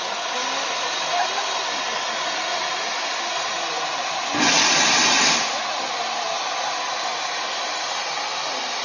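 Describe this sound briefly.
Standing Mallet tank steam locomotive hissing steadily as it blows off steam.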